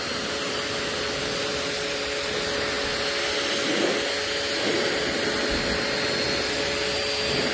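Pressure washer running steadily, its 40-degree nozzle spraying deionized water onto a car's painted fender: an even hiss of spray with a steady hum underneath.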